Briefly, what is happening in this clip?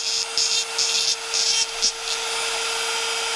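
Handheld rotary tool with a carbide burr whining at a steady pitch, grinding in short repeated bursts as it is touched to the cast-iron engine block to knock down casting flash.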